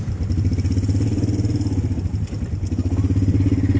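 Quad bike (ATV) engine running close by, a steady low drone that gets louder about three seconds in as it is given a little throttle.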